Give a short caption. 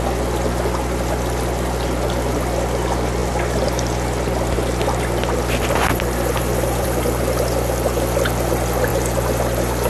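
Steady trickle of water in a turtle tank, with a low steady hum underneath.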